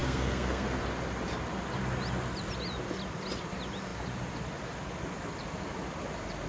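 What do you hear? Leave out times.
JNR Class DE10 diesel-hydraulic locomotive passing at a distance.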